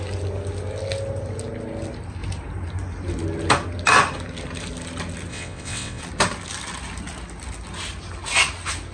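Plastic meat packaging crinkling and tearing as a pork roast is pulled out of its bag, with a few sharp crackles, the loudest about four seconds in. A faint steady hum lies under the first two seconds.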